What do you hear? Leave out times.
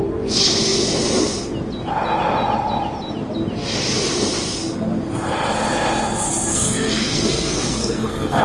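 A person doing deep, forceful breathing cycles.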